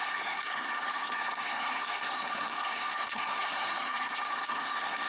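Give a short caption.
Fast-forwarded kitchen sounds of groceries being put away: quick clicks, taps and rustles of packages, fridge and cupboard, sped up into a chittering patter over a steady high tone.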